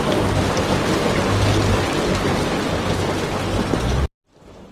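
Steady rain falling, an even hiss. It cuts off abruptly about four seconds in, then fades back in faintly.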